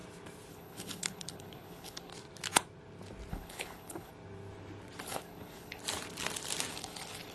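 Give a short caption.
Thin plastic shrink wrap being torn and peeled off a cardboard box, crinkling.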